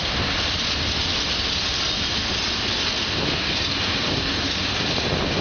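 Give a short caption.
Loaded container wagons of a freight train rolling past at speed behind a Class 66 diesel locomotive, a steady noise of wheels on the rails.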